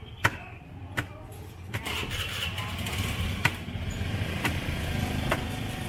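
Sharp knocks repeating about once a second over a steady low rumble of street noise, which grows louder about two seconds in.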